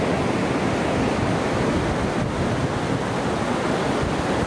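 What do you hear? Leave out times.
Ocean surf breaking and washing on the shore in a steady rush, with wind on the microphone.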